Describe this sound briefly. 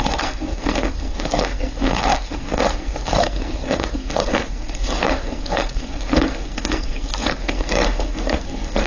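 Close-up chewing of wet chalk coated in paste and crumbs: a dense run of small wet crunches.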